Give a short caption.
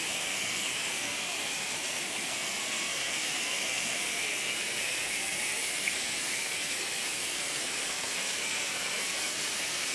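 Water of a shallow stream running and splashing over rocks in small cascades: a steady, unbroken rushing.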